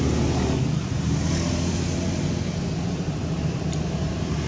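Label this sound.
vehicle engine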